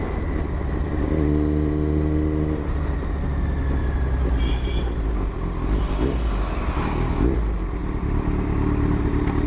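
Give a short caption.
Kawasaki Z900's inline-four engine heard from the rider's seat, pulling up through the gears.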